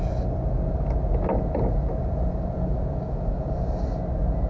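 Steady low rumble with a constant faint hum, and a sharp knock about one and a half seconds in, followed quickly by a smaller one, as a fishing rod is lifted out of its rod holder on an aluminium boat.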